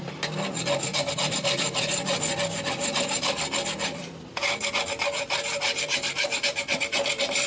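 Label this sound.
hammer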